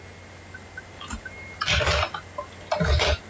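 Computer keyboard and mouse clicks: three short clusters of sharp taps over a faint steady hum.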